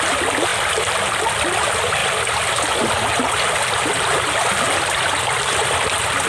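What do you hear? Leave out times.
A small stream flowing and trickling steadily.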